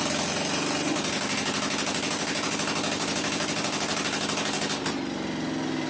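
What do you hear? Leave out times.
Circa-1943 Stuart Turner generating set's single-cylinder two-stroke engine running just after being hand-cranked, with a rapid, even firing beat. It is quite noisy because it has no silencer.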